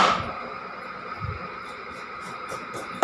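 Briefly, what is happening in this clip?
A kitchen knife chopping through a raw carrot.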